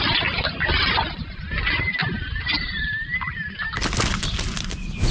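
Australian magpie bathing in a plastic tub of water: light splashing on and off, with a burst of sharper splashes about three-quarters of the way through. A faint wavering whistle runs through the middle.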